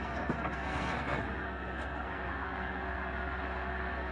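Tracked forestry log processor running steadily, a low diesel engine hum under even mechanical noise as the boom and processing head work.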